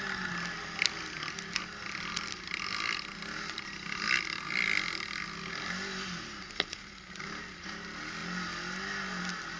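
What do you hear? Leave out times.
Quad bike (ATV) engine heard from on board, revving up and down as it races over a rough dirt track, with scattered knocks and rattles from the bumps.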